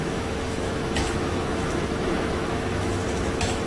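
Sparse clicking at a computer keyboard, with two sharper clicks about a second in and near the end, over a faint steady hum.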